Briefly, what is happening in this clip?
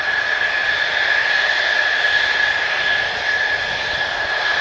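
Mitsubishi F-2 fighters' General Electric F110 turbofan engines running at taxi power.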